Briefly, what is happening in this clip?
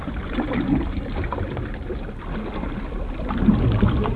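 Moving water: an irregular, continuous sloshing wash of sound, heaviest in the low range.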